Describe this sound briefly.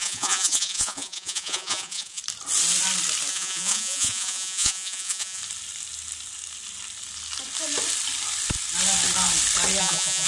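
Whole spices and dried red chillies crackling in hot oil in a nonstick kadai, stirred with a steel spoon.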